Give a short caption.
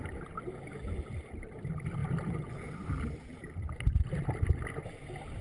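Scuba regulator breathing heard underwater.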